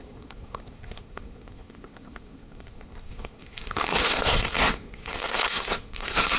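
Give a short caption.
Clear slime packed with red and gold beads and sequins being squeezed and kneaded by hand, with dense crackling and popping from the beads.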